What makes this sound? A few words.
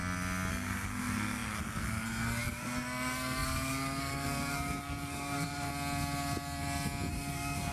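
aircraft engine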